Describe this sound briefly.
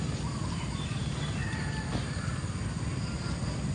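Outdoor woodland ambience: a steady low rumble with a few faint, short bird chirps.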